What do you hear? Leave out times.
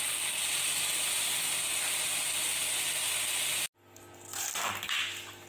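Ground green-chili spice paste sizzling steadily in oil in a frying pan, with a few sharp clicks of a spatula against the pan.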